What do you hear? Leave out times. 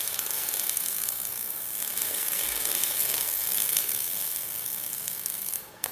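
MIG welding arc crackling steadily as build-up weld is laid on the steel frame.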